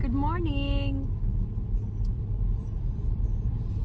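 Steady low rumble of a car cabin on the move, engine and road noise. A short voiced sound with gliding pitch comes in the first second.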